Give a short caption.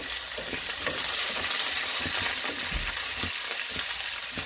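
Sliced onion, carrot and bell pepper sizzling in a nonstick frying pan, a steady hiss.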